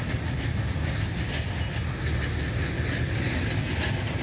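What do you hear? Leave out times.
Freight train passing close by: a Škoda class 183 electric locomotive and an SM42 diesel go past.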